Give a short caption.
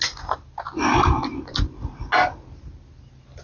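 Scattered clicks and light knocks from handling a glass attar bottle and its cardboard box.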